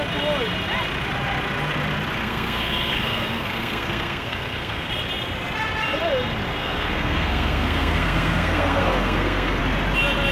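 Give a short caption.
Busy road traffic at a city intersection: engines and road noise throughout, with vehicle horns honking repeatedly.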